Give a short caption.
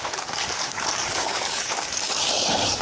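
Snowboard sliding and footsteps crunching over a thin crust of icy snow and dead leaves.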